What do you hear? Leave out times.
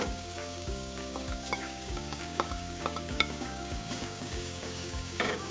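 Stir-frying in a metal wok: a spatula scrapes and knocks against the pan while chopped vegetables and shredded beef sizzle.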